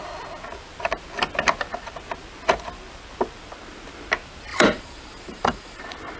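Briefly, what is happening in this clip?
Mercedes W212 side mirror glass being pried and pulled from its plastic mount: a run of irregular sharp plastic clicks and ticks with faint glove rustle between them.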